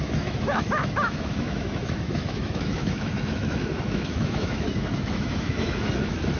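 Pakistan Railways passenger coaches rolling past close by: a steady, loud noise of the train's wheels running on the rails. A few brief high, wavering tones come about a second in.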